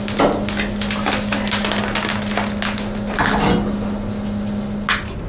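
Mint crackling and popping as it fries in hot oil in a pan, for the nana dagh topping of ash reshteh. A steady low hum runs beneath and stops near the end, just after one sharp click.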